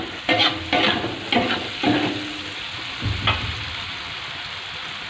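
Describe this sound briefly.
Ground chili spice paste with shrimp paste sizzling in oil in a wok, while a metal spatula stirs it with sharp clinks and scrapes against the pan.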